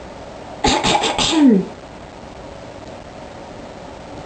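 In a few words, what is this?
cough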